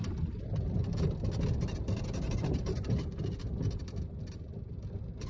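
Electric golf cart rolling across a gravel and dirt lot: a steady low rumble from the tyres, with crunching and rattling clicks throughout, easing a little near the end.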